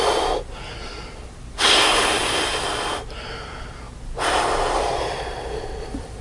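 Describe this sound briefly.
A man's heavy breathing while taking a bong hit.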